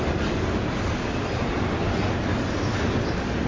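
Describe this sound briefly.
Double-stack intermodal freight train rolling past at steady speed: a continuous rumble of steel wheels on the rails, with clicking as the wheels cross rail joints.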